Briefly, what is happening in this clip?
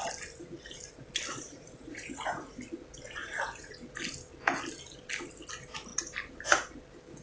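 Wooden spatula stirring macaroni through thick white sauce in a coated frying pan: faint, irregular wet squelches and scrapes.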